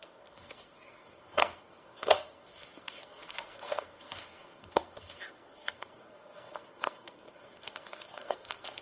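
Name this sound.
slime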